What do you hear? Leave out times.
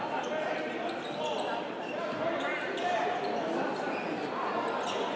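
Basketball dribbled on a hardwood gym floor amid crowd chatter and shouting voices, echoing in a large hall.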